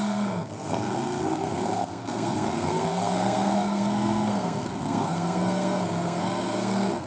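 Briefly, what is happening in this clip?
Several demolition derby cars' engines revving up and down over one another as they ram each other, with a few sharp bangs from collisions.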